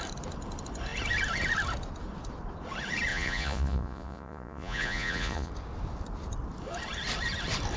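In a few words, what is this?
fishing reel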